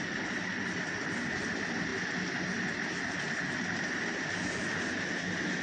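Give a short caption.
Heavy rain falling steadily during a thunderstorm, a constant hiss with no thunder claps.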